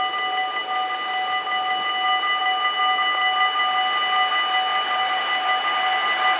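The electric warning bells of a Dutch AKI level crossing ring steadily with a metallic tone. An approaching train's noise swells over the last couple of seconds.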